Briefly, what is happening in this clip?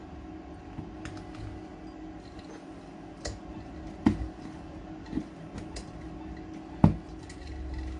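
A plastic Tupperware lid being pressed and snapped onto a bowl, giving a few sharp plastic clicks.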